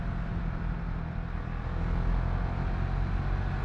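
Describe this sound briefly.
KTM Duke 690's single-cylinder engine running on the move.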